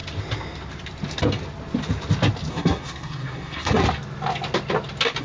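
Lithium battery blocks being set down and shifted by hand in a wooden battery locker: a scattered series of knocks and scrapes, the loudest about four seconds in.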